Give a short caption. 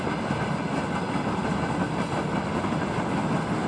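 Freight train wagons, open gondolas and a tank car, rolling past on the rails: a loud, steady noise of wheels on track.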